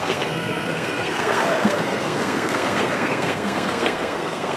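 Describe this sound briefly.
Steady wash of calm, shallow sea water lapping around the shore, with light wind on the microphone.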